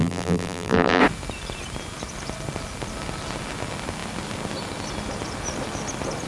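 A door shut with a sharp, loud thud just under a second in, after a short scraping noise; then a low, steady background with faint high chirps.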